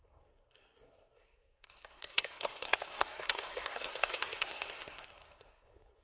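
Audience applauding: the clapping starts abruptly about one and a half seconds in and fades out a few seconds later.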